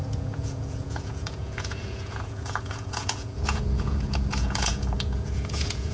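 Origami paper being handled and creased by fingers: a scatter of short crisp clicks and crinkles, the sharpest about four and a half seconds in.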